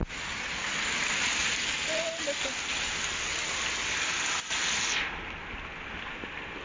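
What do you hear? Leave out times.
Heavy rain pouring onto a swimming pool and the surrounding paving, a dense steady hiss.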